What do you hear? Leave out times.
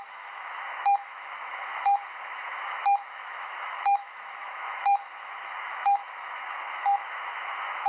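RWM Moscow time signal on 9996 kHz shortwave, heard through a Degen DE1103 receiver's speaker.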